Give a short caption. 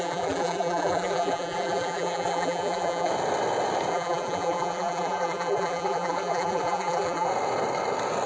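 Optimus Polaris camping stove burning at full flame, a steady even rush, heating a pot to melt snow for coffee water.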